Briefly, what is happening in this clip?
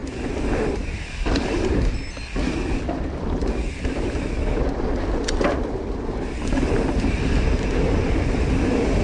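Mountain bike descending a dirt downhill trail at speed: continuous tyre rumble and rattling of the bike over the rough ground, with wind buffeting the microphone and occasional sharp knocks from bumps.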